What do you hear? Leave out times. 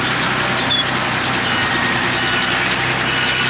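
Diesel engine of an AEC Mercury dump truck running steadily as it drives across the site, its engine note stepping up and down.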